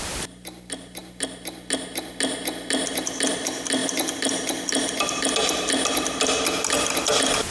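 Rapid, even ticking like a clock, starting about half a second in, growing louder and denser, then cutting off suddenly near the end.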